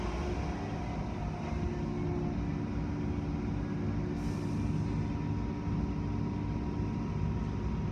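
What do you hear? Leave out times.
Automatic car wash machinery heard from inside the car: a steady drone of motors and pumps, with water spraying and wash brushes working over the car, and a few brief hisses.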